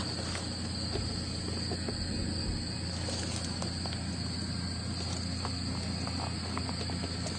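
Insects chirring steadily at a high pitch, with a few faint short clicks from hand tools being worked on a bolt.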